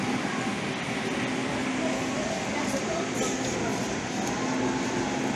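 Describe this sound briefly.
Indoor shop ambience: a steady low hum with distant, indistinct voices of other people.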